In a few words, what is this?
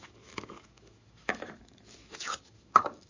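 clay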